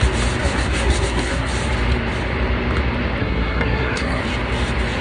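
Soft rubbing and rustling of hands smoothing a glued paper piece flat onto a cardstock repair tag, with a few faint light taps.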